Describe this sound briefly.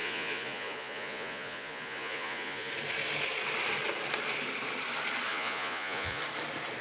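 N gauge model train running on the layout: the small electric motor of the locomotive whirring steadily as it runs along the track.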